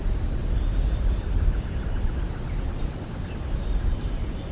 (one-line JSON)
{"title": "Apulo, Cundinamarca, Colombia - Singing Birds", "date": "2013-01-03 06:15:00", "description": "Bird songs during the sunrising. Zoom H2N in XY function at ground level. The recording was taken on Apulo's rural area.", "latitude": "4.52", "longitude": "-74.58", "timezone": "America/Bogota"}